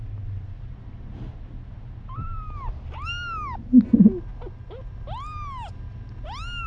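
Young kitten meowing four times, high-pitched calls that each rise and then fall, with a short louder low sound between the second and third.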